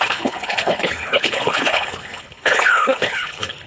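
Wet splashing and slapping as hands sort a netful of small live fish in shallow water, in quick irregular bursts. About two-thirds of the way in comes a short vocal sound, like a cough or call.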